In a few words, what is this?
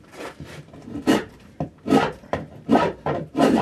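wood gouge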